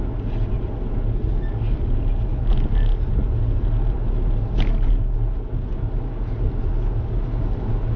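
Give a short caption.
Steady low wind noise on the microphone of a GoPro carried on a moving bicycle, with bicycle tyres running on asphalt and a few short clicks and rattles from the bike.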